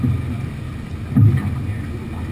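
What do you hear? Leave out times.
Water rushing and lapping along a Beneteau sailing yacht's hull as it sails, a steady low wash.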